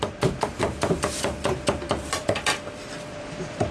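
Chinese cleaver chopping roast pork on a thick wooden chopping block: a quick run of sharp chops, several a second, growing fewer and lighter in the last second or so.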